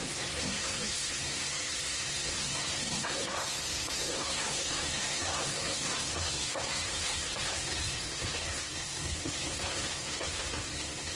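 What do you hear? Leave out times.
Chicken pieces and mushrooms sizzling as they stir-fry in a non-stick wok, with a plastic spatula stirring and scraping them.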